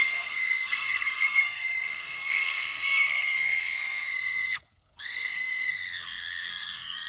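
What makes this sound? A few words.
pig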